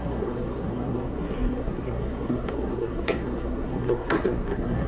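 A few faint, sharp clicks and taps as fingers handle the thread and presser foot of an idle sewing machine, over a steady low hum.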